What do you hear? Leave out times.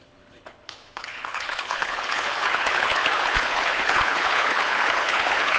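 Crowd applause: after a quiet start and a few scattered claps.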